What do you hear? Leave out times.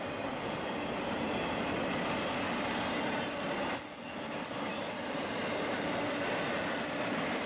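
Intermodal freight cars loaded with containers and trailers rolling past on the rails.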